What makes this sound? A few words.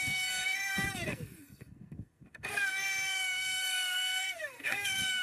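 router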